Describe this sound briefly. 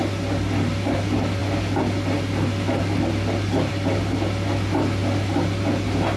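Siemens front-loading washing machine running a wool cycle.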